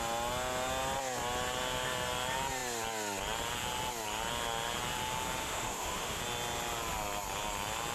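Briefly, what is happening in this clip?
Stihl chainsaw running at full throttle while rip-cutting a log lengthwise along the grain.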